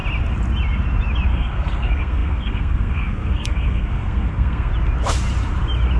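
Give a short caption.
Outdoor chorus of many short, high chirps from small animals, repeating irregularly over a steady low rumble.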